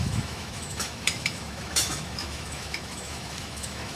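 Steel spanners clinking against the centre-pin bolt and nut on a tractor's front-axle pivot as they are fitted and turned. There are a few short sharp clinks about a second apart over a low steady hum.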